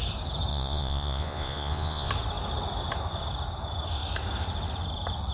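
Insects trilling steadily, a thin high-pitched chirring, over a faint low rumble, with a few soft ticks scattered through.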